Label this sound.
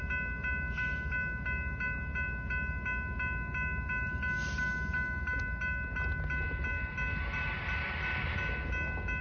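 crossing bell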